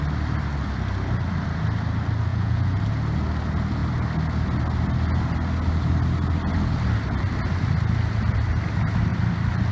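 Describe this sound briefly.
The motor of a small aluminum boat running steadily under way, its pitch shifting slightly now and then, over a steady rush of water and wind.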